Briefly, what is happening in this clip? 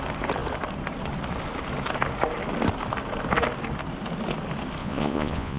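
Mountain bike riding along a dirt forest trail: tyres rolling over dry leaves and dirt, the chain and frame rattling over bumps, and wind rumbling on the microphone.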